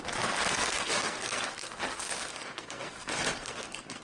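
Plastic packaging rustling and crinkling as a backpack in its clear plastic bag is pulled from its mailer and handled, loudest in the first second or so.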